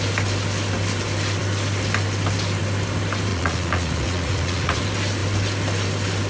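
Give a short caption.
Marinated chicken pieces sizzling in hot oil in a nonstick wok, stirred with a wooden spatula that scrapes and taps the pan a few times. A steady low hum runs underneath.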